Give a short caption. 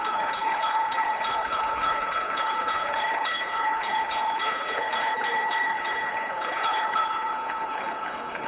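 Wall-mounted school bell rung continuously by pulling its rope.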